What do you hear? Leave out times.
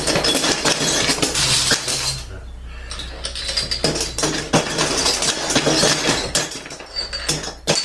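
Metal bottle caps clattering and clinking as they are fed through the slot in the top of a glass-fronted wooden shadow box and drop onto the pile of caps inside, in four long runs broken by short pauses.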